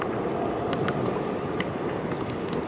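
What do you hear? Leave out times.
Seawater lapping and washing against the concrete steps of a harbour quay, a steady wash broken by many small sharp clicks and crackles.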